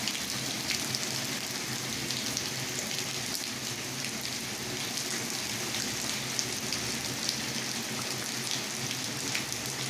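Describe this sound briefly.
Heavy rain falling steadily on a flooded concrete yard, a dense even hiss with scattered sharp ticks of individual drops.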